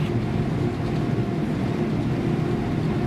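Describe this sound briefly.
Claas Jaguar 970 self-propelled forage harvester at work chopping silage maize: a steady engine and machinery drone with a held tone.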